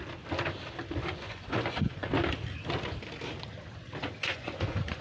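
Footsteps on a bamboo-slat walkway: irregular knocks and clacks of the slats underfoot, one louder knock about two seconds in and another near the end.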